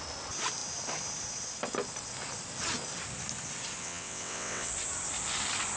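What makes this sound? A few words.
zipper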